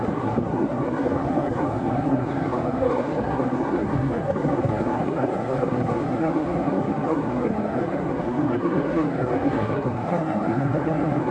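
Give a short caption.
Onboard running sound of a 413 series electric multiple unit under way: traction motors and gears humming in several steady tones over the rumble of wheels on rail, heard from inside the car.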